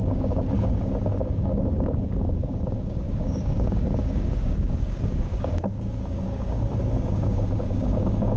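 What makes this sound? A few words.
motorcycle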